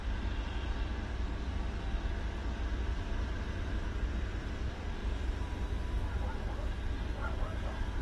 Delimara, Marsaxlokk, Malta - Delimara power station hum
above Delimara power station, Delimara / Marsaxlokk, Malta. Power station at work, hum
(SD702 DPA4060)